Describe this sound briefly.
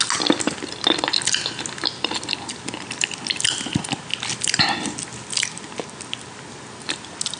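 Close-miked mouth sounds of a man chewing a meal of fish, potatoes and red cabbage with creamy dip: wet chewing, lip smacks and many small clicks, with a metal fork scraping and tapping on a glass plate between bites.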